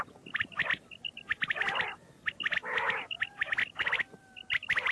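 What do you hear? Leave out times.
Common quail calling over and over in quick succession.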